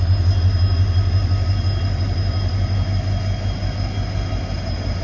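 Diesel locomotive engine idling at a station halt: a steady low rumbling hum with faint high whines over it.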